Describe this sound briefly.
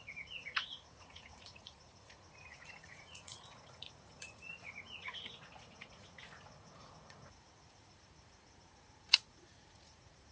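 Steady high insect buzzing.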